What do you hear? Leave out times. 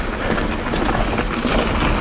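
Enduro mountain bike clattering down a steep, rough trail over roots and rocks: a dense, irregular run of knocks and rattles from tyres, frame and drivetrain. A steady low rumble runs under the knocks.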